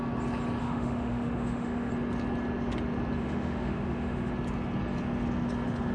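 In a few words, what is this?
machine hum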